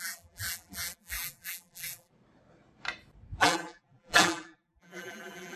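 Aerosol spray can spraying in short bursts: six quick hisses, then two longer, louder ones. About five seconds in, an electric drill starts running steadily, its bit boring into the steel knife handle.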